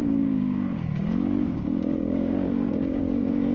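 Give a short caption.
Dirt bike engine running under load, its pitch rising and falling over and over as the throttle is opened and closed.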